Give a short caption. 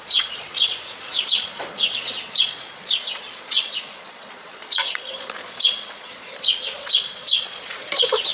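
Hens pecking food scraps from a metal pan.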